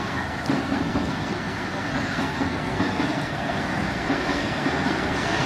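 A Class 66 diesel freight locomotive, with its two-stroke V12 engine, approaches at the head of a freight train. Its engine and wheel noise grow slowly louder, with a faint steady high tone and a few sharp clicks from the wheels on the rails.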